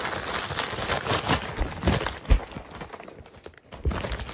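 A package being opened by hand: irregular crinkling and rustling of packaging with small clicks and handling noises, and one sharp thump about two and a half seconds in.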